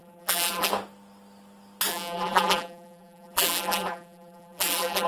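High-voltage arcs from a stack of microwave oven transformers, drawn again and again from the terminal: five buzzing bursts about half a second each, one every second or so. Between them the transformers' steady mains hum carries on.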